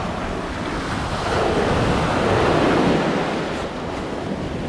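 Ocean surf washing up the beach, swelling to its loudest about two to three seconds in, with wind rumbling on the microphone.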